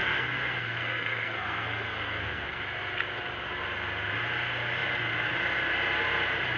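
Can-Am Commander 800 side-by-side's V-twin engine running at a steady low drone at trail speed, its pitch stepping slightly up and down, under a steady hiss of wind and trail noise. A single click comes about three seconds in.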